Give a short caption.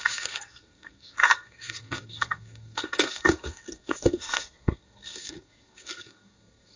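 Strawberries and their plastic punnet being handled close to the microphone.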